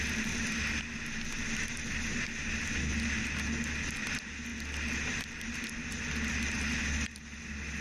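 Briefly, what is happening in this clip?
Subaru Impreza flat-four driving at speed on a soaking wet road: steady engine and road noise with a loud hiss of tyre spray and rain.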